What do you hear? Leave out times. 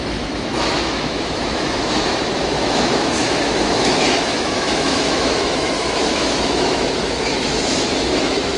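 New York City IRT subway express trains, including a 3 train, running through the station on the center tracks: a loud, steady rumble of wheels on rail with clickety-clack.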